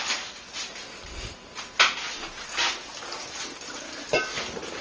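Household clatter of dishes and cutlery: a few sharp knocks and clicks, the loudest about two seconds in, with a low thump shortly before it.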